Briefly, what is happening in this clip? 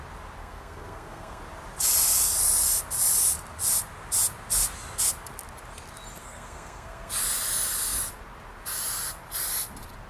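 Aerosol spray paint can spraying in stop-start bursts.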